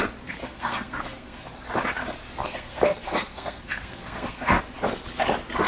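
Bulldog puppies whimpering and squeaking, in short, irregular sounds, several a second.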